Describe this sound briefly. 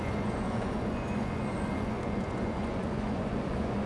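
Car ferry Tokiwa Maru's engines and thrusters running as the ship pulls away from its berth: a steady, even drone with a constant low hum.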